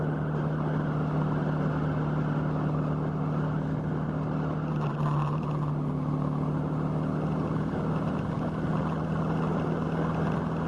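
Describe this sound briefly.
Motorcycle engine running steadily at road speed, with wind rushing over the microphone.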